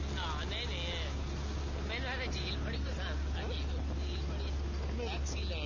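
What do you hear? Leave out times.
A motorboat's engine runs with a loud, steady low drone, while passengers' voices rise and fall over it.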